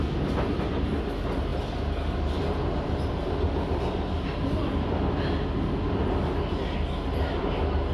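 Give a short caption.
Cabin noise of an SMRT C151 metro train in motion: a steady rumble of wheels on the rails.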